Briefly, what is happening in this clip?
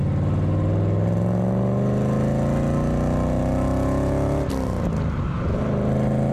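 The 1967 Bizzarrini 5300 Strada's Corvette V8 accelerating through the gears.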